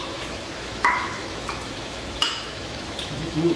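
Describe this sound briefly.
Meat frying in a pan: a steady sizzle.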